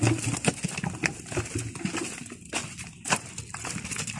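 Footsteps of people and cattle walking over dry leaves and twigs on a dirt path: irregular crunches and crackles.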